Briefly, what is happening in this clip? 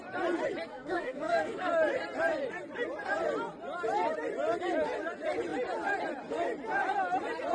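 A dense crowd of people talking and calling out all at once, many voices overlapping without a break.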